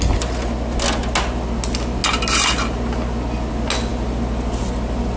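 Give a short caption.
Short clicks and clinks of small tools and a perfboard being handled and set down on a workbench.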